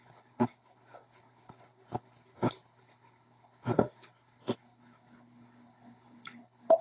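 Eating by hand from a plate: small scattered clicks and taps of fingers picking up food, with two louder short knocks about four and seven seconds in. A steady low hum runs underneath.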